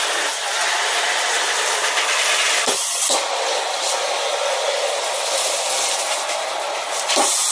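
Kitchen faucet's pull-out spray head spraying water into a dishwasher tub, rinsing the filter: a steady hiss of spray on plastic, broken briefly about two and a half seconds in.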